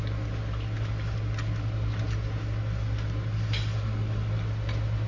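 A steady low hum, with a few faint clicks.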